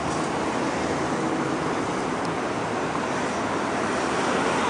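Steady roadside traffic noise: a continuous hiss and rumble of street traffic.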